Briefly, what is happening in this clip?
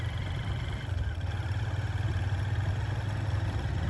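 Engine of a small road vehicle running steadily while riding along, with road and wind noise.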